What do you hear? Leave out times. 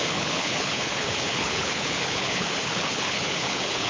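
Heavy rain pouring steadily onto a wet asphalt road, an even hiss of drops splashing into standing water.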